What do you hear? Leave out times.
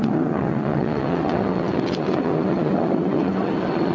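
Steady jet noise from a MiG-29 fighter's two Klimov RD-33 turbofan engines as it maneuvers in flight.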